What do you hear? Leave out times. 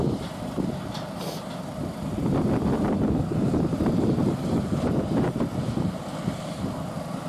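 Diesel lorry engine running steadily in a loading yard.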